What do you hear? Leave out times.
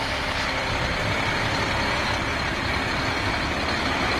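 Diesel engine of a Sterling LT8500 truck idling steadily.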